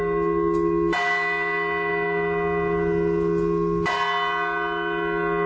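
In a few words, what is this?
church bell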